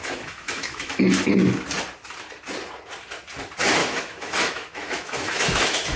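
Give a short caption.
Close-up eating sounds: chewing salad with scattered clicks of a fork against a plastic food container.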